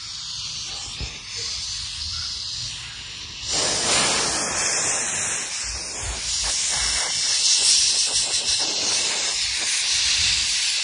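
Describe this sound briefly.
High-pressure air hissing out of a PCP air rifle's 4000 psi air tube through a brass mini male quick coupler pushed into its fill valve.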